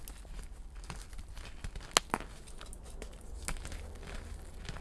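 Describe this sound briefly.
Reformed gym chalk discs crushed and broken apart by hand in a bowl of loose chalk powder: dry crunching and crumbling made of many small crackles.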